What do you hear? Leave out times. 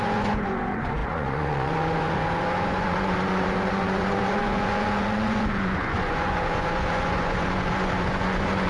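Audi S3 8L's turbocharged 1.8-litre four-cylinder (1.8T 20VT), with its catalytic converter removed, pulling through the gears.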